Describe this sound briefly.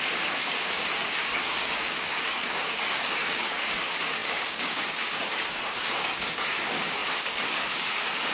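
Loud, steady rushing hiss with no pitch or rhythm, holding the same level throughout.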